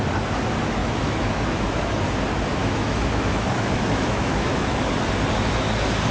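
Steady city street traffic noise: an even rush of passing cars.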